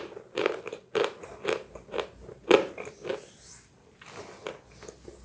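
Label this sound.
chalk chewing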